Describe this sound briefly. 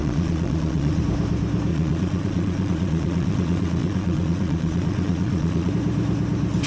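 Diesel locomotive engine running steadily.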